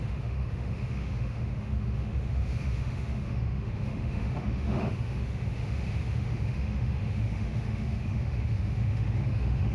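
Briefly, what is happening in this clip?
Inside a car driving through floodwater in heavy rain: a steady low rumble of the car and its tyres pushing through water on the road.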